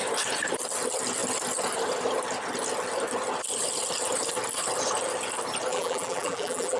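Steady hiss with faint crackling and a low, even hum underneath.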